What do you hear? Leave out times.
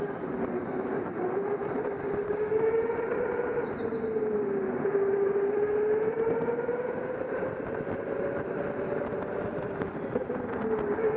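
Go-kart motor running under the driver.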